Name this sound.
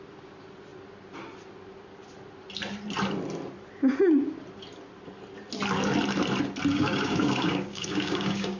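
water tap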